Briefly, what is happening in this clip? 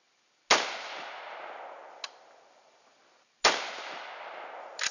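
AR-15 carbine with a 14.5-inch barrel firing .223 Remington 55-grain steel-case rounds.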